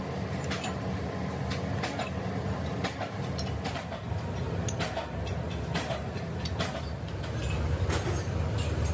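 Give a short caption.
Flat steel blade blanks cut from truck leaf springs clinking against one another as they are picked up and stacked by hand, over a steady low rumble of workshop machinery.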